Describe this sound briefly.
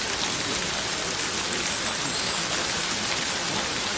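Steady rain falling, an even patter of many drops with no breaks.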